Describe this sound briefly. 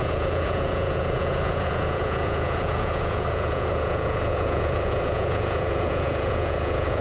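Harley-Davidson Pan America's V-twin engine running steadily at an even pitch, loud and close to the microphone.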